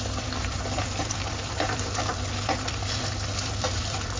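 Beaten egg sizzling in oil in a non-stick pan while a slotted spatula pushes and breaks it up, scraping the pan with a couple of light knocks.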